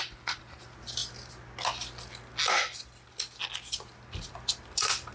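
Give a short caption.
Plastic handling noises: a series of clicks, taps and crackles as a clear plastic lid is pressed and snapped onto a plastic cup of iced cola, with knocks of things set down on the table.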